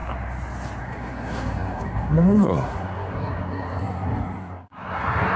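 A man's drawn-out "ooh", rising then falling in pitch, about halfway through, over a steady low rumble and hiss of outdoor background noise on a handheld phone microphone. The background cuts out for a moment near the end.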